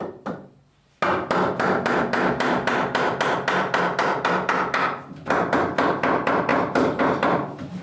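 Hammer tapping a tight-fitting timber noggin into place between wooden ceiling studs: two single taps, then a long run of rapid blows, about five or six a second, with a short break about five seconds in.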